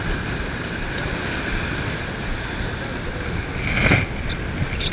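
Sea water washing steadily along the hull of a Gozzard 36 sailboat under way, with a brief louder splash about three and a half seconds in.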